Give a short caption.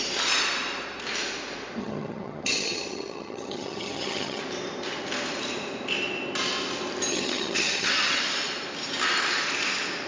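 Footsteps on a floor strewn with spent brass cartridge cases: each step crunches through the casings with a burst of metallic clinking, the steps coming slowly and unevenly with a couple of short pauses.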